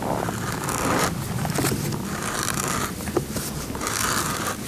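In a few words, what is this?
hand auger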